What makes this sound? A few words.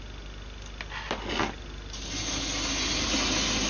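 model train motor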